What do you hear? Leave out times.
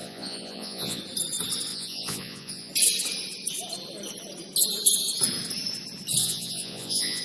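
Basketball shoes squeaking on a hardwood court in many short, high-pitched chirps, among the knocks of a bouncing ball.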